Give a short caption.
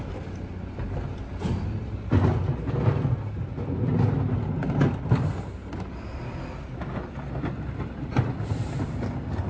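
Split-body rear-loader garbage truck working its brand new cart tippers.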